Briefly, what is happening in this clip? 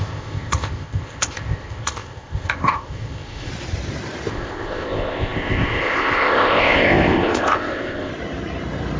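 Metal spoon clinking and scraping against a stainless steel mixing bowl as a salad is tossed and served, in many short sharp clicks. Motor vehicles pass in the background, swelling up and fading away a few times.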